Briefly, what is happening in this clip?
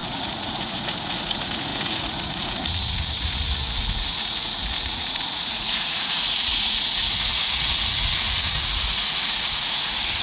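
Lamb rib chops searing on a hot griddle pan: steady sizzling of fat and meat, with occasional sharp pops of spitting fat.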